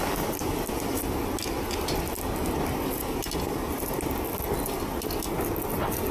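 Someone chewing food close to the microphone, with scattered small crisp clicks over a steady low rumble.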